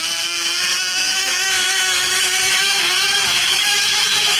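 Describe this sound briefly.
Tiny Cox Tee Dee .020 glow engines on racing model planes running at full speed with a high buzz, the pitch wavering up and down in a steady rhythm.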